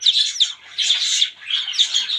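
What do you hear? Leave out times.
Domestic chicken chicks peeping rapidly and without pause: a dense stream of short, high-pitched, falling peeps.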